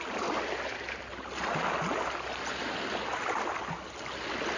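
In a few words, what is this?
ocean waves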